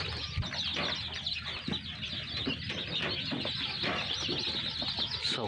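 A large brood of young local-breed (desi) chicks peeping, a dense chorus of many overlapping high chirps, with a single knock just under half a second in.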